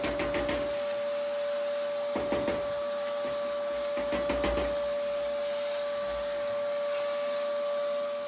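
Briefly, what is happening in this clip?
A small electric motor running steadily with a high whine, cleaning-appliance noise of the vacuum-cleaner kind.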